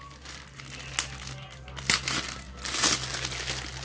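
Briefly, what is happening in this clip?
Black plastic shipping mailer being torn open and crinkled by hand, a run of irregular rustles and crackles of plastic.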